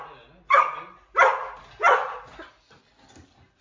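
Rough collie barking: four loud, sharp barks about two-thirds of a second apart, then stopping.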